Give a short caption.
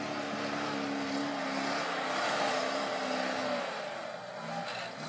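GAZ-66 army truck's V8 petrol engine revving hard as it tries to drift on snow.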